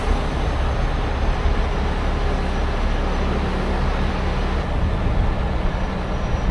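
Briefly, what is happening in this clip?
Heavy rotator tow truck's diesel engine running steadily.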